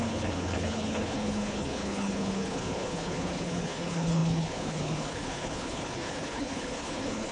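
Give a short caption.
Inside a Kinkisharyo light rail car slowing to a stop: the traction motor whine falls in pitch in a series of steps over a steady rumble.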